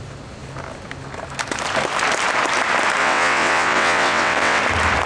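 Large audience applauding. The clapping starts about one and a half seconds in and builds quickly to a dense, steady round.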